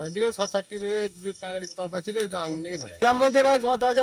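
A man speaking continuously, his voice the loudest sound; a faint steady high-pitched whine runs underneath.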